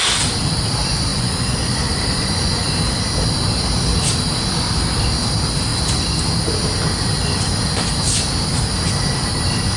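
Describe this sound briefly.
Golf club striking balls off driving-range mats.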